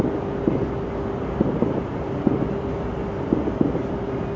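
Distant fireworks shells bursting about 3 km away, heard as about seven dull, muffled thuds at irregular intervals over a steady hum and rumbling background noise.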